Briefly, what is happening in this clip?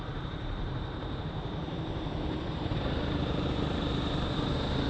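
Single-cylinder sport motorcycle riding through traffic on a wet road: steady engine, tyre and wind noise, with vehicle horns tooting.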